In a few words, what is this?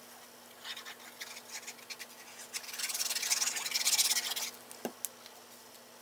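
glue bottle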